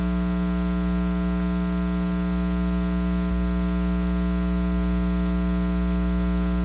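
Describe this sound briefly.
Steady electrical mains hum with a stack of even overtones, unchanging throughout: the sound of a dead broadcast feed that carries no programme audio, only hum on the capture line.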